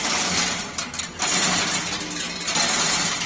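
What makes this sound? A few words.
power tool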